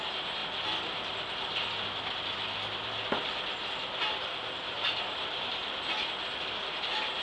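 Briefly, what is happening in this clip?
Gaar Scott steam-driven circular sawmill running with a steady mechanical clatter and occasional clicks.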